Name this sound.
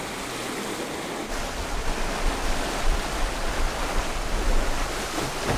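water rushing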